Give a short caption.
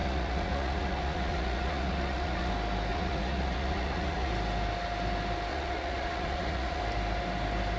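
Hitachi compact crawler excavator's diesel engine running steadily, with a steady whine over its low hum, as the boom and arm are worked.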